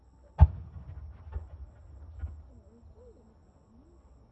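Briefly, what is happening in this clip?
Aerial firework shells bursting.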